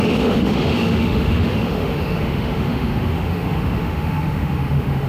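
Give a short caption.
Steady low rumble of distant town traffic, slowly fading, with the siren silent between activations.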